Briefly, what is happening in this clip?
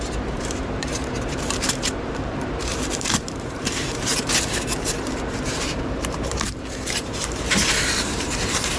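Styrofoam packing block rubbing and scraping in the hands.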